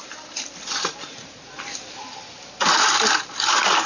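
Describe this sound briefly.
Two short, loud bursts of rustling.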